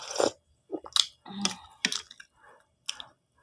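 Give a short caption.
A person eating noodle soup from a spoon close to the microphone, chewing and slurping: a string of short, irregular wet mouth sounds.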